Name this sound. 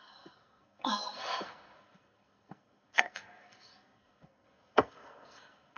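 door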